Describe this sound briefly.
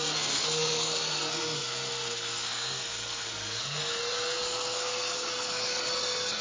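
Upright vacuum cleaner running steadily while pushed over a shag rug, with a continuous motor whine and suction rush.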